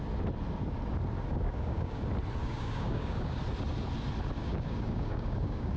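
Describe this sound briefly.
Steady wind rush buffeting the microphone of a small motorcycle riding at highway speed in the rain, mixed with the hiss of tyres on a wet road.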